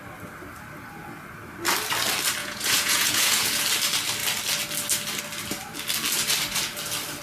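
Shower cap rustling and crinkling as it is pulled on over the hair, starting about one and a half seconds in and dying away near the end. A louder, sharper sound starts just at the end.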